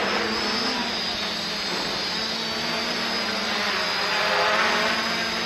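Electric quadcopter's brushless motors and propellers whining and buzzing as it hovers and flies low past, growing loudest as it comes closest, about four and a half seconds in.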